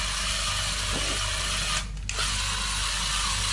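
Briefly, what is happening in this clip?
A few clicks of Lego Technic parts being handled.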